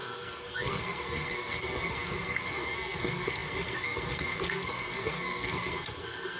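KitchenAid stand mixer running with its flat beater through a thick dough in a stainless-steel bowl: a steady motor whine with frequent light clicks. The whine steps up in pitch and gets louder about half a second in, then drops back down near the end.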